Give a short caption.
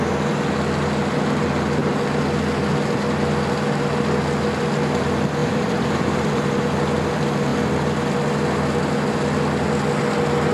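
A ferry's engines running steadily under way: an even drone with held tones and a slow, regular throb.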